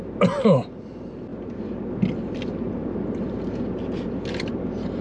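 Inside a car cabin: a brief voiced vocal sound from a man about half a second in, then paper takeout boxes rustling and small clicks and taps of eating over a steady low cabin hum.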